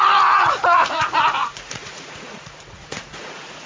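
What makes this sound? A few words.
human voice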